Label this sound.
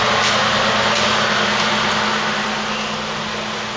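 fan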